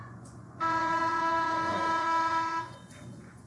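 Scoreboard horn sounding one steady blast of about two seconds, starting a little after half a second in: the signal that the period's clock has run out.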